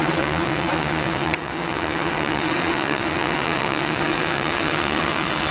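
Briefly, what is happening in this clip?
Steady, loud mechanical drone with a constant low hum from a parked airliner and its ground equipment on the apron.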